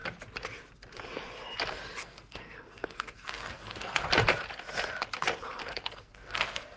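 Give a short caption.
Rustling and crinkling handling noise with many scattered light clicks and knocks, irregular throughout, with no steady tone or rhythm.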